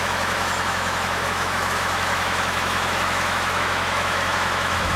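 Diesel engine running steadily with a low hum, getting louder near the end.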